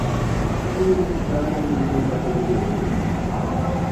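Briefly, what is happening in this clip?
Low rumble of a vehicle engine with indistinct voices.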